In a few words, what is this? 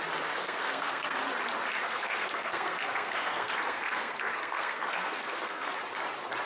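applause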